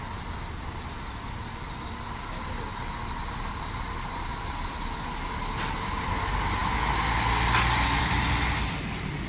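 Mercedes-Benz O500RS 1836 coach's rear-mounted six-cylinder diesel engine pulling away at low speed. It grows louder as the rear of the bus passes, peaking about seven and a half seconds in with a short sharp sound, then falls away a second later.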